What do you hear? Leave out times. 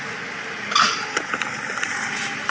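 Scattered soft clicks and rustles.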